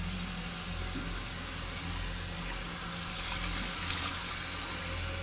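Running water, a steady rushing hiss that starts abruptly and grows a little stronger about halfway through, over a low steady hum.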